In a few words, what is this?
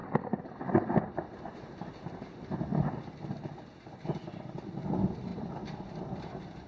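thunder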